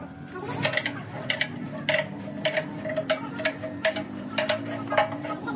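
Repeated metal-on-metal strikes, about two a second and somewhat irregular, each with a short ring of the same pitch, over a steady low hum.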